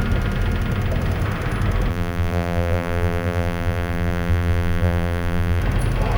Musée d'Art Moderne et Contemporain, Strasbourg, Frankreich - Musée d'Art Moderne et Contemporain, Trames alternées
a work of kinetic art by Julio Le Parc, called Trames alternées. A polished dented metal disc kinked backwards along the middle line, rotating around an axis in a box with stripe patterns on its walls, creating changing patterns on the surface of the metal. Note the sound of the escalator in the background. Recorded with an Olympus LS 12 Recorder using the built-in microphones
France métropolitaine, France